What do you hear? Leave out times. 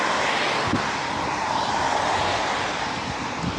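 Road traffic on the adjacent street.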